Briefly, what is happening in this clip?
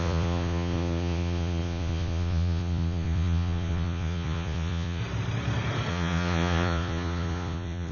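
ATV (quad bike) engine running and revving up several times, its pitch rising with each burst of throttle.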